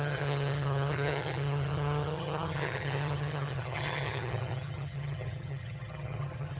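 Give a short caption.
A vehicle engine revving hard again and again, its pitch climbing and dropping in quick sweeps.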